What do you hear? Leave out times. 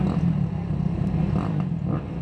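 Many dirt bike engines running together as a pack, a loud, steady drone with no single engine standing out.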